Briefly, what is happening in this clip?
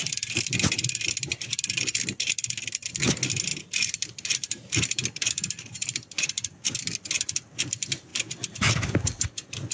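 Hand-cranked come-along winch being cranked under load, its ratchet clicking rapidly as it drags in a magnet line snagged on a heavy sunken object.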